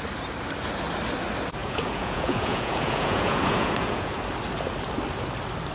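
Sea waves washing in, as a steady hiss of surf that swells with one larger wave about halfway through, with a few faint clicks.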